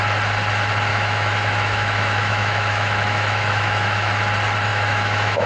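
Steady low electrical hum with a faint hiss: the background noise of the recording while nothing else sounds. A single brief sound comes about half a second before the end.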